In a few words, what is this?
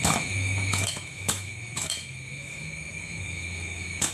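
desoldering pump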